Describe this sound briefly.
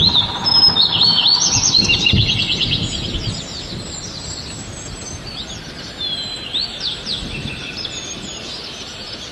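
Wild birds chirping and twittering in the trees in repeated bursts of quick high calls, over a low outdoor background.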